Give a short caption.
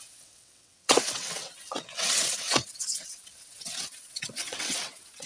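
Oil palm frond bases being hacked with a long-poled pruning chisel: irregular crunching, cracking strikes of the blade into the fibrous stalks.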